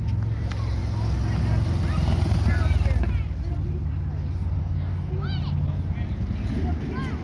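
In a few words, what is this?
car engine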